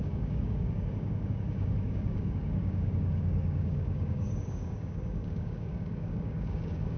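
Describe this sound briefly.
Peterbilt 379's Detroit Diesel Series 60 inline-six running through straight pipes, heard from inside the cab as the truck drives along, a steady low engine rumble.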